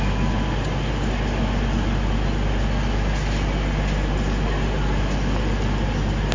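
Steady low engine hum, its level and pitch unchanging, with a few faint ticks near the end.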